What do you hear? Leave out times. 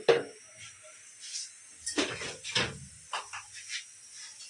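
A few sharp clanks and knocks of steel kitchenware and dishes being handled.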